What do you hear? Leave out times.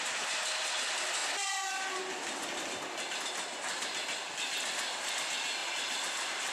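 Passenger train hauled by an EP1M AC electric locomotive passing close by. The sound swells as the locomotive arrives.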